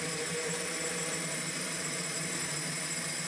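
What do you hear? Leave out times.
X8 multirotor copter's eight electric motors and propellers running in steady flight, picked up by the camera on board: a constant drone with several steady high-pitched whines over it.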